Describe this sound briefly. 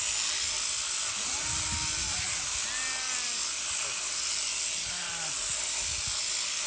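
Overhead-drive sheep shearing handpiece running steadily as it cuts through the fleece, with a high hiss from the comb and cutter. Short rising-and-falling calls come over it several times.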